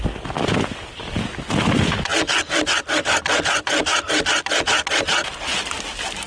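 Folding hand saw cutting through a log in quick, even push-and-pull strokes, about five a second. The sawing starts about one and a half seconds in, after footsteps crunching in snow, and turns uneven near the end.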